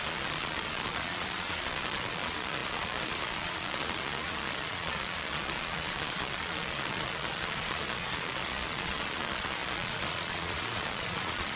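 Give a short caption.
Rain falling steadily, an even continuous hiss.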